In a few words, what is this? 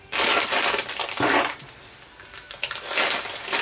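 plastic bag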